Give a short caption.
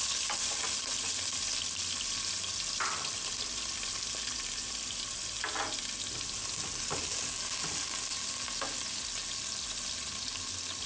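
Desi ghee heating in a nonstick pot with a faint sizzle.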